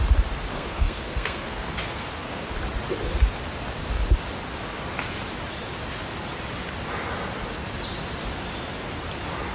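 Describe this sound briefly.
Steady high-pitched chorus of tropical rainforest insects.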